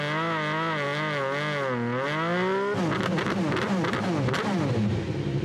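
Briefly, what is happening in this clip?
Alfa Romeo 155 V6 TI race car's V6 engine, stationary.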